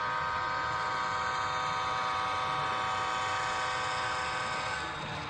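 Multi-chime diesel locomotive horn from a sound-equipped HO-scale model locomotive, held in one long blast for the grade crossing. It cuts off about four and a half seconds in.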